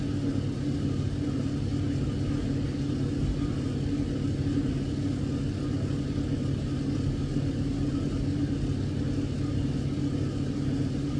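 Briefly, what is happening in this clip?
A steady low hum that holds the same level throughout, with its weight in the low range and no distinct events.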